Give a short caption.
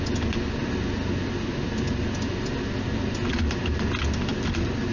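Computer keyboard keys tapped irregularly.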